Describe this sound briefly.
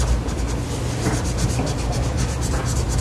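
Felt-tip marker colouring on paper in many quick, short strokes, faint.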